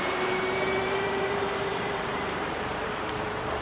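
Steady rushing noise of a bicycle ride on a paved path, with a faint steady hum that drifts slowly in pitch.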